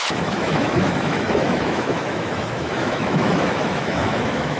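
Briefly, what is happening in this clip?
Sea waves washing and splashing against shoreline rocks, with wind buffeting the microphone.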